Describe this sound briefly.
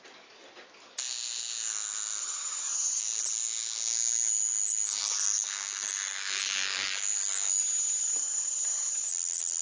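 Mechanical alarm of a Poljot Signal wristwatch going off.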